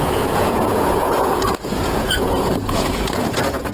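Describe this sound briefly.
Motorcycle engine running under heavy wind rush on a helmet-mounted camera.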